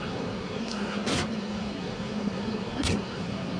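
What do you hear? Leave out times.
0000 steel wool rubbing on a chrome tachometer housing over a steady low hum.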